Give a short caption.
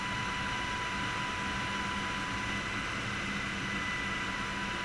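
Helicopter in steady flight, heard from inside the cockpit: an unchanging engine whine with a steady high tone over a broad rumble.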